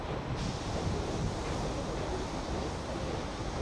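Steady outdoor noise with a heavy low rumble, typical of wind buffeting the microphone over distant city traffic. A brighter hiss comes in about half a second in.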